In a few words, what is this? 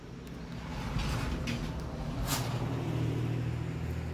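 vehicle engine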